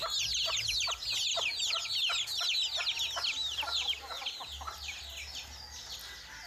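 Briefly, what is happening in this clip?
Chicks peeping.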